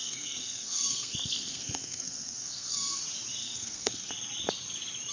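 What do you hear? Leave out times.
Outdoor ambience.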